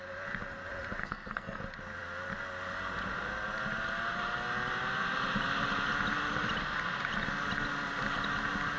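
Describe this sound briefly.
Go-kart engine heard from on board the kart, its pitch rising several times as the kart accelerates and dropping back as it slows for corners.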